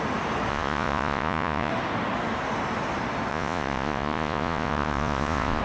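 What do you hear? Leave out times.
2TE116 diesel locomotive running in the distance: a steady low engine drone under an even hiss.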